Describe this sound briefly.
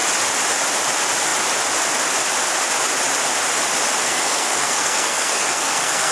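Heavy rain falling on a pond's surface: a steady, dense hiss.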